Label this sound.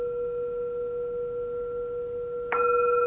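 singing bowl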